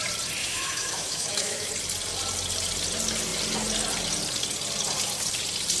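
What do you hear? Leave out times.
Whole climbing perch shallow-frying in oil in a nonstick pan over low heat: a steady sizzling hiss.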